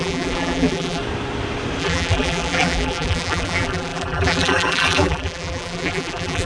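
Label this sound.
scrap metal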